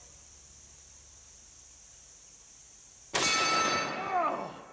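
A single shot from a .458 Lott rifle about three seconds in, followed at once by a steel target ringing with a clang that dies away over about a second and a half.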